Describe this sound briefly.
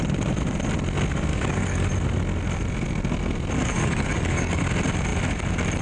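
Motorcycle riding along a wet street: the engine runs steadily under heavy wind noise on the microphone, with tyre noise from the wet road.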